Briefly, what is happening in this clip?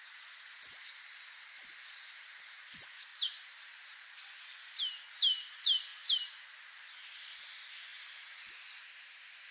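Willow tit singing: runs of four or five clear, descending whistled notes in quick succession, repeated several times.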